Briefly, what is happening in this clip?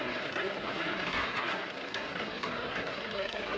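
John Deere loader tractor's diesel engine idling steadily close by.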